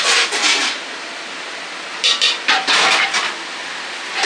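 Metal kitchen utensils clanking and scraping against cookware in short bursts: a cluster at the start, another from about two to three and a half seconds in, and a single clank near the end, with brief metallic ringing.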